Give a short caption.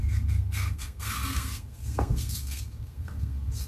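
A knife cutting and scraping through the tough skin of green plantains, with the peel tearing away in short bursts of scrapes and snaps, over a steady low hum.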